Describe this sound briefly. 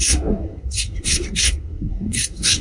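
Straight razor scraping stubble of about three days' growth from a lathered face in short repeated strokes, each a crisp rasp, sometimes several in quick succession.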